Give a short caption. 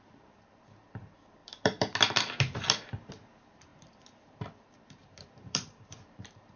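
Plastic K'nex construction pieces clicking and snapping together as a model car is assembled by hand and its wheels are fitted. The clicks come irregularly, with two longer bursts of rattling plastic.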